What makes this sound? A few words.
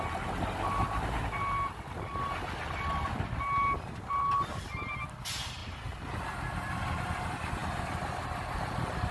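reversing alarm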